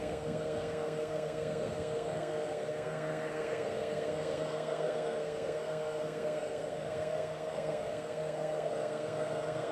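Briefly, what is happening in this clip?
Krone Big X self-propelled forage harvester running steadily under load as it chops standing corn and blows silage into a truck alongside.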